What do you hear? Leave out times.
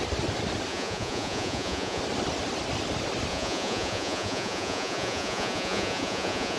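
Tall waterfall plunging onto rocks and the stream rushing over the boulders below it: a steady, dense rush of falling water.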